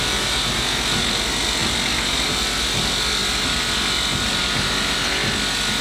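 Bench-mounted finishing wheel spinning with a stainless steel spoon held against it: a steady motor whir with a light rubbing hiss.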